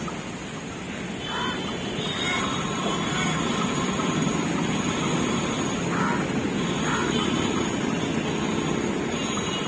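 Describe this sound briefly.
Distant train approaching along the line, a steady rumble growing slightly louder.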